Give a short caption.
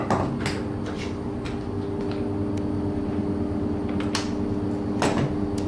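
Metal clinks and knocks of hand tools and motorcycle front-fork parts being handled.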